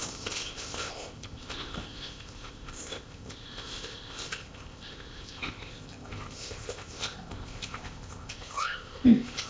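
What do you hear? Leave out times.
Two people eating mushrooms and rice with their hands: wet chewing and lip-smacking with many small clicks, fingers squishing food on the plates, over a faint steady hum.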